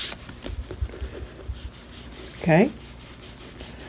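Graphite pencil scratching over sketchbook paper in short drawing strokes, faint. There is a brief, louder scrape at the very start.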